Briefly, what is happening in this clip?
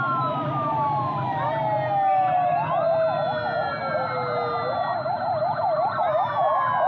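Several police sirens sounding together, slow falling wails overlapping one another.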